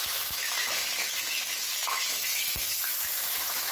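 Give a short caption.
Two whole bhola fish frying in hot mustard oil in a kadai: a loud, steady sizzle that begins suddenly, with a few light taps.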